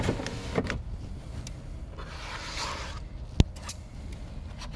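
Cleaning work on a truck's door glass: scraping and squeaking on the glass in the first second, then a hiss about a second long like a spray bottle wetting the glass, and one sharp click.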